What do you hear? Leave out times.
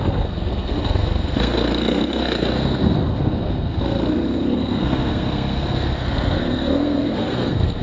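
KTM 350 XC-F dirt bike's single-cylinder four-stroke engine running under way on a dirt trail, its revs rising and falling with the throttle.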